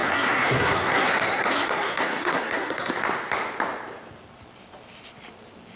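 Audience applauding, with many hand claps, dying away about three and a half seconds in.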